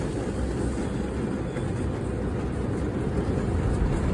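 Automatic car wash spraying water over the windshield and body, heard from inside the car's cabin: a steady, deep rushing noise.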